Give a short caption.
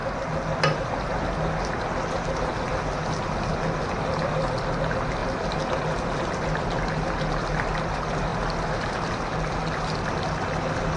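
Watery goat-liver masala gravy bubbling and sizzling steadily in a pan as it is stirred with a wooden spatula.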